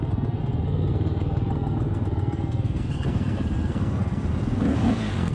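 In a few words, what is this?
dirt bike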